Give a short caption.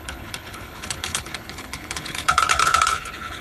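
Glass marbles rolling through a plastic marble-run track and circling in plastic funnel bowls: a continuous rolling whir with sharp clicks and clatter as the marbles knock together and against the plastic.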